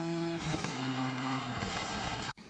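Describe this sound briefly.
Subaru Impreza rally car at full throttle on a gravel stage.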